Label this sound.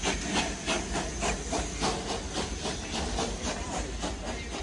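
steam locomotive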